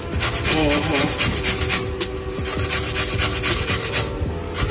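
Peeled banana being grated by hand on a stainless-steel box grater, repeated rasping strokes of the soft flesh against the metal teeth.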